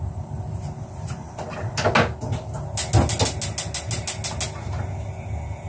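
Handling noise at a kitchen sink: scattered clicks and knocks, then a quick run of about a dozen sharp clicks a little after halfway, over a low steady hum.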